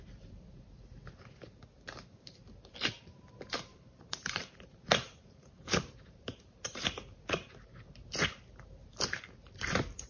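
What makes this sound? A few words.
clay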